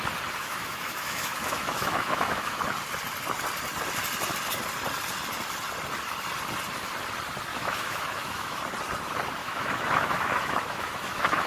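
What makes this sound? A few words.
motorbike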